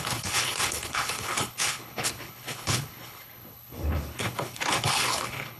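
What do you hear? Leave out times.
Paper and plastic packaging being handled on a cutting mat.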